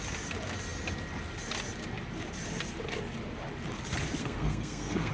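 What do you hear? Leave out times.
Cab interior of a HOWO dump truck driving on a rough dirt track: a steady low diesel engine drone under frequent clicks and rattles from the cab.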